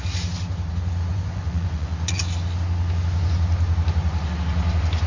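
A few short clinks of metal forks against a stainless steel plate over a steady low rumble.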